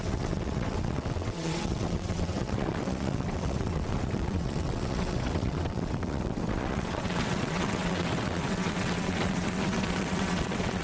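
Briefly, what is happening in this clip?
Steady whir of a DJI Phantom 2 Vision+ quadcopter's propellers and motors, mixed with wind noise.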